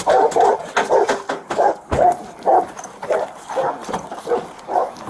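A dog barking over and over, a couple of barks a second, the barks spacing out toward the end.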